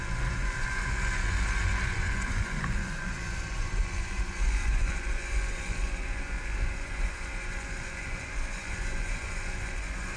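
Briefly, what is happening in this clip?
Twin outboard motors running steadily at cruising speed on a small boat, with rushing spray and wind buffeting the microphone.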